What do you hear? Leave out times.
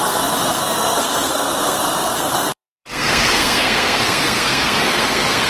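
Floodwater rushing down a steep concrete staircase, a loud, steady rush of water.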